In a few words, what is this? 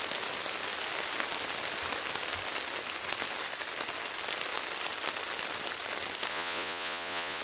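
rain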